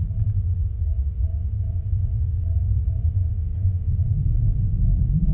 contact microphones on the barded wire guarding some warm water pipes